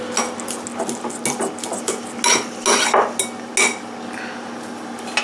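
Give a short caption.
China saucer clinking and knocking on a wooden table as a cat licks it and nudges it about, in scattered clicks.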